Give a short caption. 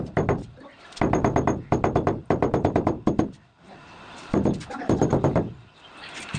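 A cloth-padded wooden pole tamper knocking rapidly on a marble floor slab, tamping it down into its mortar bed.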